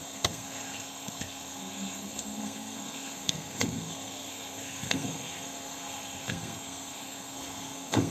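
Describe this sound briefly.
Hoof knife paring the horn of a cow's claws in short strokes: about eight brief sharp scrapes and creaks.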